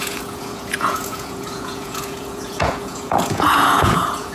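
Sprinkles being shaken from a small shaker onto frosted sugar cookies. About three seconds in come two sharp knocks of the shaker, then a short rush as sprinkles pour out at once.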